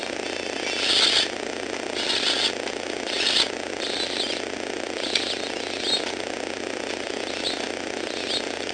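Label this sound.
toy motor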